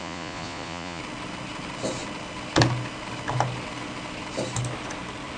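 A few scattered clicks of computer keyboard typing over quiet room hiss, the loudest a little under three seconds in.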